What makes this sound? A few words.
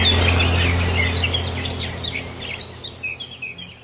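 birds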